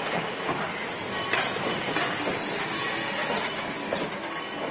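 Wooden passenger coaches of a steam excursion train rolling past close by: a steady rumble of steel wheels on the rail, with a clack every second or so as the wheels cross rail joints.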